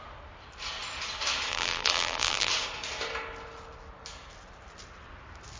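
Metal chain and padlock on a wire-mesh gate rattling and jangling as they are handled, loudest about a second in, with a few lighter clinks near the end.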